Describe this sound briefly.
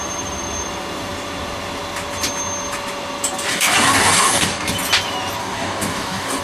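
Comeng A-class tram running, heard from on board: a steady low hum under a thin steady whine.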